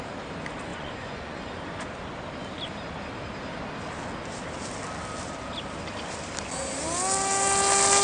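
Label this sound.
RC plane motor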